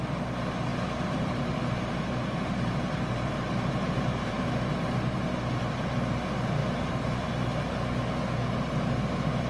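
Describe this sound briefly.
Case IH 2388 Axial-Flow combine's diesel engine and threshing machinery running in a steady drone while its unloading auger empties canola into a truck.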